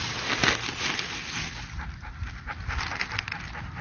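Chocolate-red Siberian husky panting steadily with its mouth open and tongue out. Plastic bags crinkle during the first second or two.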